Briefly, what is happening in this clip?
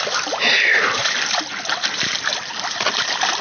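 Muddy creek water sloshing and splashing around a downed wild hog.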